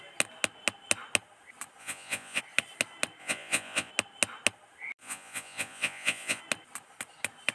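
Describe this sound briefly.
Small claw hammer tapping the top of a thin wooden stick to drive it into sand.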